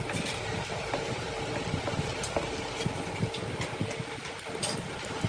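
A small motor running steadily with a faint hum, with scattered light clicks and rubs from a rubber hose being pushed onto a copper fitting.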